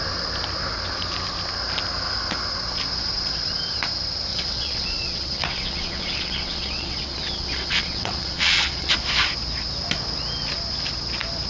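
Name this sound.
clay slapping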